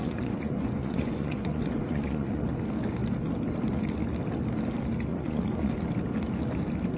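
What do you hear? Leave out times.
GE dishwasher running mid-cycle: water spraying and splashing steadily inside the tub, with a faint steady hum underneath.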